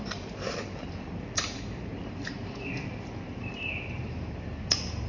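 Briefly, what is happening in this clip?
A person eating watery rice by hand: wet mouth sounds of chewing and lip smacks, with a few sharp clicks.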